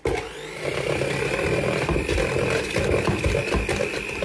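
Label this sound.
hand mixer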